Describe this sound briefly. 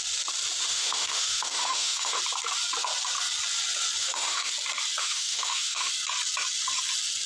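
Pumpkin pieces and green chillies sizzling in a hot clay pot.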